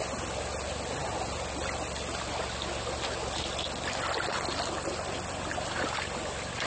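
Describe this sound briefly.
Shallow water sloshing and splashing as a person wades and drags a long-handled rake through sticks and mud at a clogged drain outlet.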